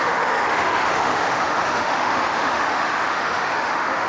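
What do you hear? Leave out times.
Steady rushing roar of an Airbus A380 on final approach, blended with gusting crosswind.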